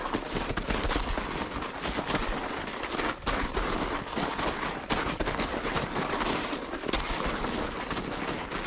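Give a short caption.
Mountain bike riding downhill through deep snow: wind buffets the microphone while the bike clatters with many short knocks over the bumpy trail.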